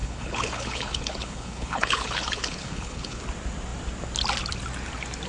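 Shallow river water splashing and sloshing as someone wades through it and reaches a hand into it, with a few brief splashes over a steady low rumble.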